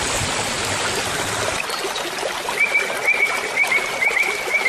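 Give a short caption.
Steady rush of a small mountain stream.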